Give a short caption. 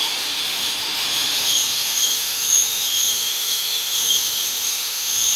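Scraping and rubbing of natural stone cladding tiles being slid and pressed into place on a wall, over a steady hiss.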